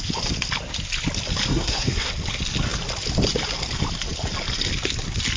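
A stream of water splashing steadily over a whole raw skinned carcass and the metal tray beneath it, rinsing off the blood and dirt.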